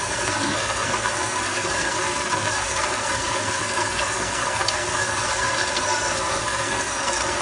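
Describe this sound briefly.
Hot water running steadily from a kitchen sink faucet, a constant rushing hiss.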